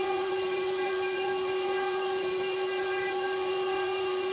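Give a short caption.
CNC router spindle running at a steady high-pitched whine while its small bit mills a pocket in the wooden cutting board, with a hiss of cutting underneath.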